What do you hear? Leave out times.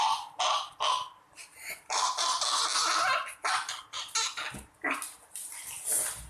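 A young boy's breathy, whispered vocal sounds in a string of short bursts.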